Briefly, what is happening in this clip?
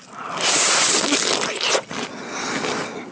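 Slice of fresh pineapple bitten and chewed right at a lapel microphone: wet crunching bites and mouth smacks.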